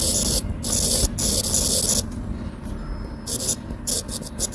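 Stylus scratching across a Samsung Galaxy Note10 touchscreen as words are handwritten. A run of scratchy pen strokes lasts about two seconds, followed by a lull, then a few short quick strokes near the end.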